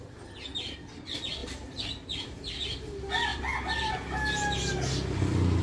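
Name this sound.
rooster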